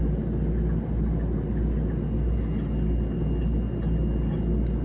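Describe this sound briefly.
Steady low hum and rumble with a faint thin high tone above it: indoor room tone.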